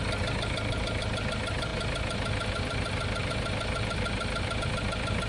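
Common-rail diesel engine idling with a rapid, even knocking.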